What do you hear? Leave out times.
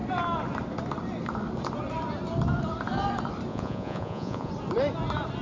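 Distant, indistinct voices and short calls from people on an open ground.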